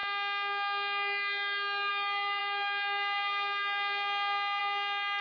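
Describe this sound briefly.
Air horn of a 060-DA (LDE2100) diesel-electric locomotive held in one long, steady, unbroken blast.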